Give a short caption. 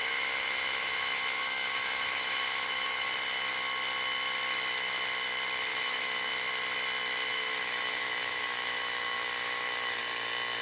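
Makita DHR243 18V cordless rotary hammer drilling a 14 mm hole into concrete with an SDS-plus bit, running steadily under load.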